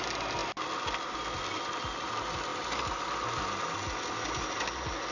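Metal-cutting band saw running and cutting through annealed steel billet pieces: a steady motor hum and blade rasp with a regular low knock, broken by a momentary dropout just under a second in.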